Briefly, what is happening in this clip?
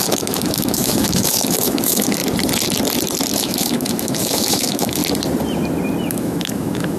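Plastic energy-bar wrapper being torn open and crinkled.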